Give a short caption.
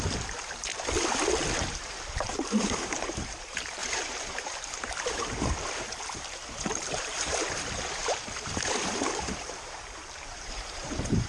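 Kayak paddle dipping and splashing, with water moving along the plastic hull and wind rumbling on the microphone.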